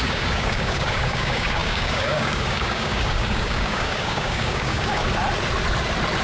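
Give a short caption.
Water running over the rocks of a shallow garden-pond stream.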